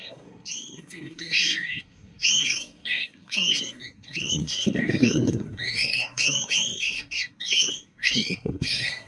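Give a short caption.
Many red mosaic canaries in stacked breeding cages chirping, a dense chatter of short, quick call notes overlapping throughout.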